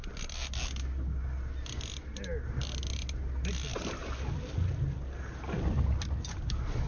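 Fishing reel clicking and ratcheting as an albacore tuna is reeled up beside the boat, with splashing as the fish thrashes at the surface. A steady low hum runs underneath, and a run of sharp clicks comes near the end.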